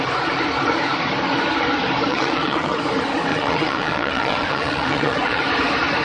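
Commercial conveyor (rack-type) dishwasher running, a steady mechanical whir and wash noise that holds even throughout as the rack is carried out of the machine.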